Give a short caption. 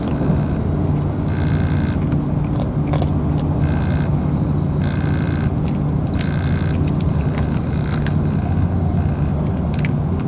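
A cat eating from a plastic dish, its chewing heard as scattered faint clicks, over a steady low hum that is louder than the chewing.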